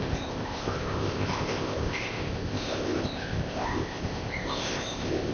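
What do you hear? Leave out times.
Freight train cars rolling slowly through a level crossing: a steady, continuous noise of steel wheels running over the rails.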